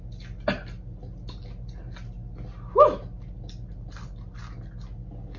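Close-miked eating sounds of a person working at a fried chicken wing: faint lip smacks and mouth clicks over a steady low hum, with one sharp click about half a second in. About two and a half seconds in comes a short, high, gliding vocal cry, the eater reacting to the heat of the hot sauce.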